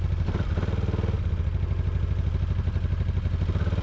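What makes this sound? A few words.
ATV engine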